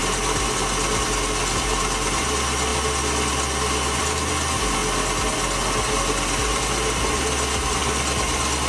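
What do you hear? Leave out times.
KitchenAid Classic stand mixer running with its wire whisk beating egg whites in a stainless-steel bowl: a steady motor whir.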